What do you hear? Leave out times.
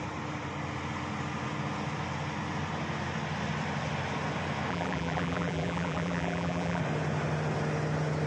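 Shantui SD16 crawler bulldozer's diesel engine working under load as it pushes a heap of wet mud, a steady hum that grows gradually louder as the machine draws near.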